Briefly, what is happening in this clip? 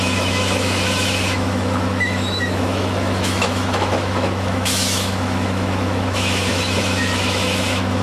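Hurdle two-headblock circular sawmill running: a steady low drone of the mill's drive.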